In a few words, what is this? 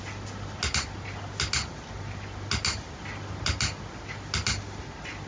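computer mouse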